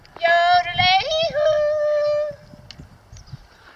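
A person's high yodeling call in falsetto: one held note that drops to a slightly lower held note about a second in, lasting about two seconds in all.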